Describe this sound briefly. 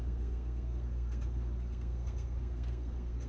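Steady low rumble and hum inside an Amtrak passenger car as the train creeps backward along the station platform, with a few faint high clicks.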